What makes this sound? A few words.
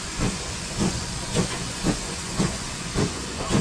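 steam locomotive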